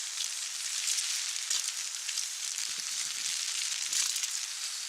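Steady hiss of rain, with a few sharp taps standing out, the clearest about a second and a half and about four seconds in.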